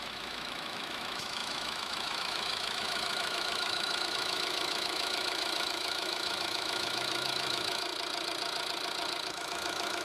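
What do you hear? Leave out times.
Car engine idling steadily and smoothly, a continuous even hum.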